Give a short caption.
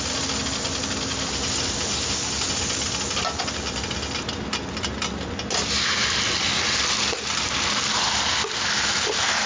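A metal spoon clicks against a steel mixing bowl as shredded cabbage, carrot and ham are stirred with egg.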